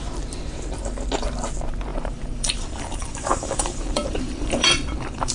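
Close-up chewing of a mouthful of curry and rice, with small clicks and one sharp clink of a fork against the bowl about five seconds in.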